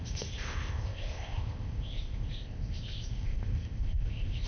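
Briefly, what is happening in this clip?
Rice vermicelli being stir-fried in a large wok, the spatula scraping through the noodles and knocking against the pan a few times, over a steady low rumble. Birds chirp in the background throughout.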